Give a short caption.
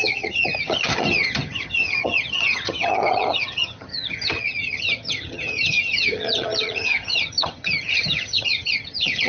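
Aseel chickens clucking now and then.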